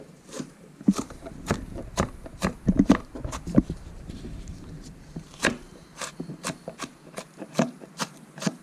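Chef's knife dicing an onion on a plastic cutting board: a steady run of sharp knocks as the blade hits the board, about three a second.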